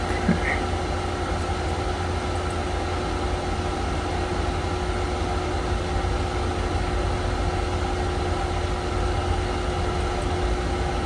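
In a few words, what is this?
machine hum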